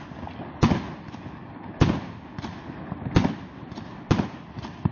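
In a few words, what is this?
fireworks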